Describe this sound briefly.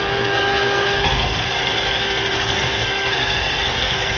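Evolution dry-cut metal chop saw with a carbide-tipped blade, running and cutting steel: a scraping, rasping cut over the motor's steady whine.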